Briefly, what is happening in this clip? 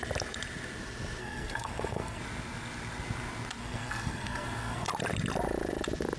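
Seawater sloshing and gurgling around a camera bobbing in and out of the water, with scattered sharp clicks and two bursts of bubbling.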